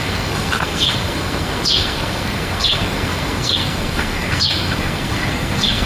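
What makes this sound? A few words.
bird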